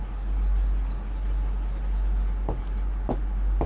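A pen stroking across a green writing board as a word is written, a faint scratching with a few light taps in the second half. A steady low hum runs underneath.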